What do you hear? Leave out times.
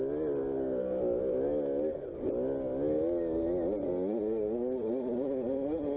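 Child's motocross bike engine being ridden hard, its pitch rising and falling again and again as the throttle is opened and shut.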